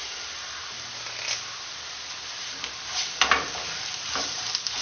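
Onion and spice masala with freshly added curry leaves sizzling in a nonstick frying pan, stirred with a wooden spatula that scrapes across the pan in a few strokes, the clearest about three and a half seconds in.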